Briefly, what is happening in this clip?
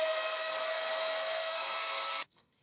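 Electric paddle mixer stirring cement mortar in a plastic bucket.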